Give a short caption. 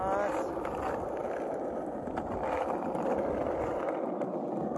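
Skateboard wheels rolling over an asphalt road: a steady rolling noise that carries on without a break.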